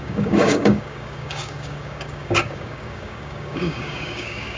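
Hand-operated long-handled pop rivet tool being fitted onto a rivet and worked: a few separate metal clicks and knocks, one just under a second in and a sharper one about two and a half seconds in, with a brief faint squeak near four seconds.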